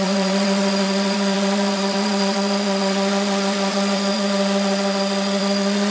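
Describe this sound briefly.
Makita random orbital sander with 120-grit paper sanding a plywood panel.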